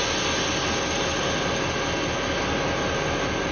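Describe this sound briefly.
Siemens ER 20 (class 223) diesel-electric locomotive running while standing, a steady hum with several held tones.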